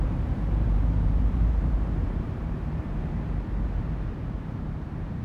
berlin: tegeler straße - the city, the country & me: waste land
traffic noise at a construction site wasteland
the city, the country & me: august 31, 2013
Berlin, Germany, 31 August 2013